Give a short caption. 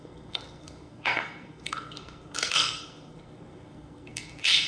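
Dungeness crab shell cracking and crunching as it is broken apart and eaten.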